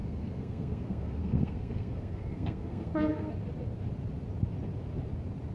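Bangladesh Railway intercity passenger coaches rolling slowly past: a steady low rumble of wheels on rail with scattered clicks. About halfway through comes a short horn-like tone.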